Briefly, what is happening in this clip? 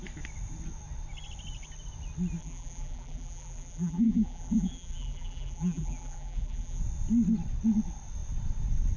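Southern ground hornbills booming.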